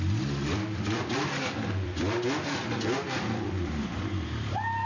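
Honda K20 four-cylinder, just fired up after the swap and running on an open header with no muffler, revved in several quick throttle blips before settling back to idle about four seconds in. A person's voice calls out in one held note near the end.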